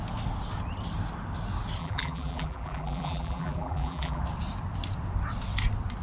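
Aerosol can of vinyl dye spraying in short hissing bursts, broken by brief pauses, as a car door-panel pull is given another coat. A steady low rumble runs underneath.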